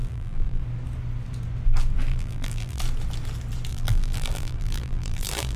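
Foil wrapper of a jumbo trading-card pack torn open and crinkled by hand: a run of sharp crackles, the loudest a little before the end.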